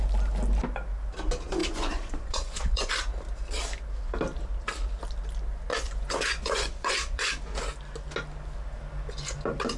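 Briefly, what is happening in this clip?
Wooden chopsticks and a wooden rice paddle knocking and scraping against a cooking pan and a rice cooker's inner pot, in a run of sharp clicks, as simmered maitake mushrooms are pushed out of the pan onto cooked rice.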